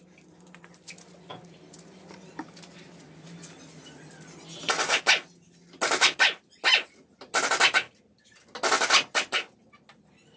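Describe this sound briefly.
A dog barking repeatedly, in single barks and quick pairs.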